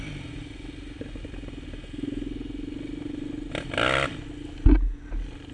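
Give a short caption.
Quad bike engine running as it rides over a dirt track, its note rising and falling with the throttle.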